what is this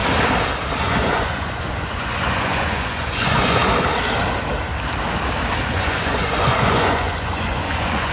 Sound effects > Natural elements and explosions
Ocean Surf on Beach on Martha's Vineyard
Ocean surf hitting one of the beaches on Martha's Vineyard; one of the beaches that served as a filming location for the 1975 film "Jaws".